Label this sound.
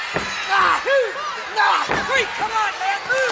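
wrestling ring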